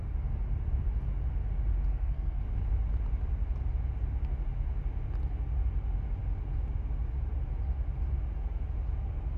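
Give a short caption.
Wind buffeting the microphone: a steady, gusting low rumble with little else above it.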